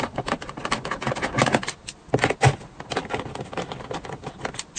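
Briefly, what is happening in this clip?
Irregular plastic clicks, taps and knocks as a handheld diagnostic scan tablet is handled, turned over and set down on a table, with light rubbing between them.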